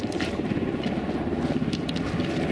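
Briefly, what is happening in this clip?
Search-and-rescue helicopter's rotors and engine, a steady drone.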